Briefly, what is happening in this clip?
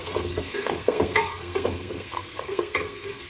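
Spatula stirring and scraping across the bottom of a metal pot in irregular strokes, with onion, green chilli, curry leaves and whole spices sizzling in hot ghee: the tempering stage before water is added for ghee rice.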